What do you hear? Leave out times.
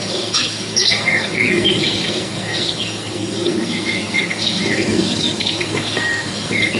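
Several songbirds singing, with short high chirps and trills scattered throughout, over a faint, steady low background noise.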